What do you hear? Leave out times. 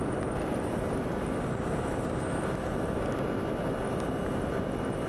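Wind rushing over the microphone with a Honda motorcycle engine running steadily underneath, cruising at about 110–120 km/h.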